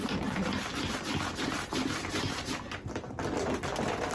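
Plastic hand pump on a vacuum storage bag's valve, worked up and down in quick repeated strokes, about two a second, drawing the air out of the bag.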